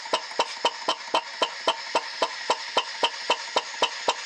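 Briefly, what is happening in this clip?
Alyn Foundry CHUK 2 model engine running steadily.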